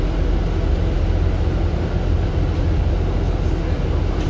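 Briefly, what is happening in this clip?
Steady low rumble of a double-decker bus's engine and running gear, heard from inside the upper deck while the bus drives along.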